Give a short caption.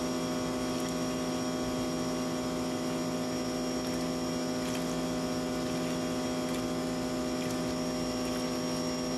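Sun Joe SPX3000 electric pressure washer running steadily, driving a sewer jetter hose into a clogged kitchen drain line: a steady pitched motor-and-pump hum over the rush of water.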